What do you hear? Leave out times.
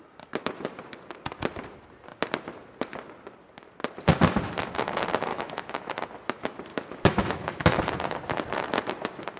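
Nico Europe fireworks display: a dense run of sharp reports and crackling from bursting shells and rising effects, with several heavy bangs.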